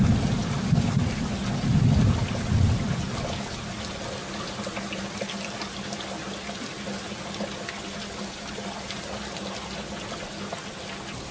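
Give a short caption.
Steady rain with two rolls of thunder.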